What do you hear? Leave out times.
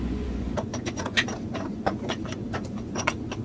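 Irregular light metallic clicks and clinks as a mini lathe's chuck and fittings are handled and adjusted by hand, busiest through the first two-thirds.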